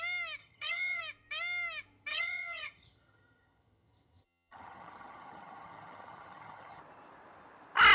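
Indian peafowl (peacock) giving four arched, nasal calls in quick succession. Then, near the end, a hooded crow gives two loud harsh caws about half a second apart over steady outdoor background hiss.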